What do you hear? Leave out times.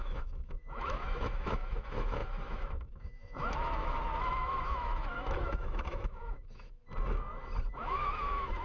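Onboard sound of an Axial SCX10 II RC crawler driving: its electric motor and drivetrain whining, rising and falling in pitch with the throttle, over a heavy rumble of the chassis shaking and scrabbling over grass and rocks. The sound cuts out briefly several times.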